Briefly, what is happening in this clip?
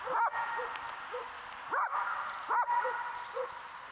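German Shepherd barking at a protection-training helper.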